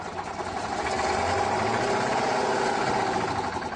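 Large diesel engine of a giant four-wheel-drive tractor revving up under heavy throttle, held at high revs through twin exhaust stacks, then easing off near the end.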